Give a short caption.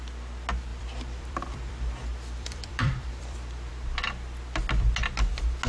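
Thin plywood cutouts knocking and clattering as they are lifted and set down on a craft mat.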